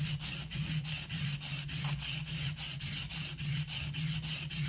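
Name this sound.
knife sharpening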